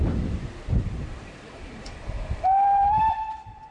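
Steam locomotive working a train, with a couple of heavy exhaust beats and steam hissing from its open cylinder drain cocks. Near the end comes a loud steam whistle blast of under a second, one clear tone that steps slightly up in pitch.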